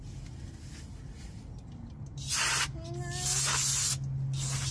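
Aerosol can sprayed through its straw nozzle in three short hissing blasts, the second the longest, starting about two seconds in.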